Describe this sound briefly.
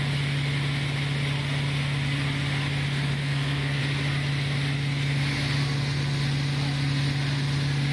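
Malibu ski boat's inboard engine running steadily under way, with the rush of wake and spray.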